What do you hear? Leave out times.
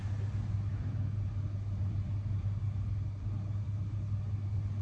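Steady low hum of room tone.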